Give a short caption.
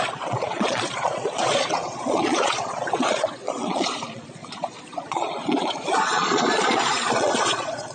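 Shallow pond water sloshing and splashing around a person's legs as they wade through it and drag a cast net.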